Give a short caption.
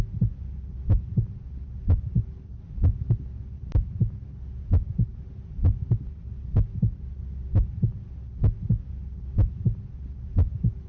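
Soundtrack heartbeat effect.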